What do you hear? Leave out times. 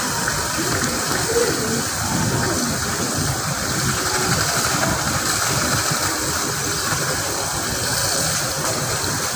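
Potato cubes and rice frying in oil in a large aluminium pot, a steady sizzle, with a long-handled ladle stirring through them.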